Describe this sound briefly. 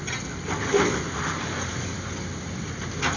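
Cat excavator's diesel engine running steadily while its demolition grapple tears into the building, with cracks and crashes of breaking debris.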